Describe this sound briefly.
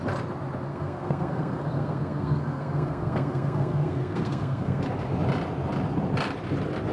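Konstal 105Na tram running, heard from inside: a steady low hum of the drive under the clatter of the wheels on the rails.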